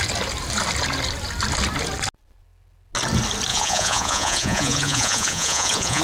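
Water sloshing, trickling and splashing in a plastic basin as hands squeeze and swish leafy greens through it. It cuts out completely for about a second partway through, then resumes.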